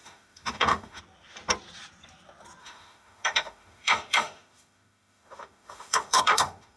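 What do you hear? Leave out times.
Ratchet wrench clicking as a mounting bolt of a tractor hydraulic pump is turned down.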